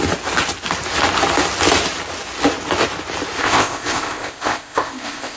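Bubble wrap rustling and crinkling as hands pull it away from a small box, with many short sharp crackles scattered throughout.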